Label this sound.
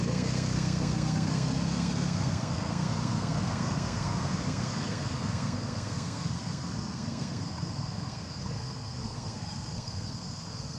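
outdoor ambience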